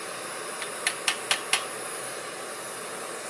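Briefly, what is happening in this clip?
Hammer striking a heavy chisel on red-hot Damascus steel held in a vise.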